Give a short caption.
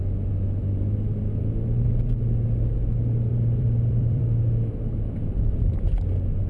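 Toyota Sienna minivan being driven, heard from inside the cabin.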